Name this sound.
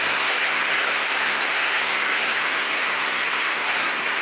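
audience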